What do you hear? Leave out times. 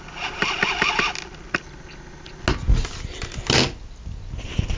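Panasonic SJ-MJ78 MiniDisc player's mechanism heard close to a microphone: a short faint whirring.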